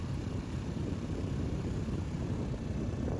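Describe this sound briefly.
Farm quad bike engine running as the bike drives across a field.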